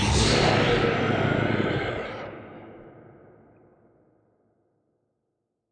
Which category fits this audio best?
Sound effects > Animals